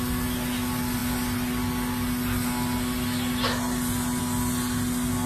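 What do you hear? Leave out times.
An engine running at a constant speed, giving a steady, even-pitched drone that never changes, over a wash of background noise.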